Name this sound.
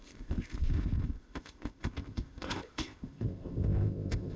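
car engine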